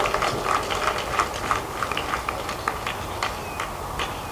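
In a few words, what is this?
applause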